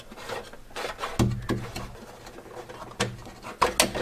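Insulated wire rustling and scraping as it is fished through a hole in the hood's inner sheet-metal panel, with a handful of sharp clicks and taps along the way.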